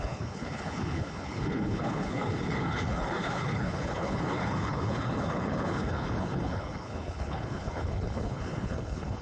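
Boeing 737 jet engines at takeoff thrust through the takeoff roll and lift-off: a steady rushing noise that grows louder about one and a half seconds in and eases a little near the end.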